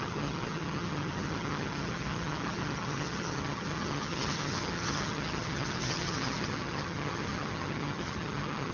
Ąžuolija, Lithuania, wind play
Strong wind. Reeds and trees.